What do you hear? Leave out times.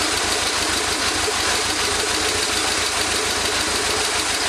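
1992 Toyota MR2's 2.0-litre turbo four-cylinder idling with a misfire while propane is fed into the intake manifold to richen a lean mixture.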